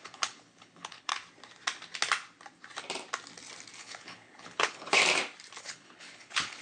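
Hard plastic clicking and snapping as the little doors of a pink plastic LOL Surprise ball are pried open and handled, with a short rustle about five seconds in.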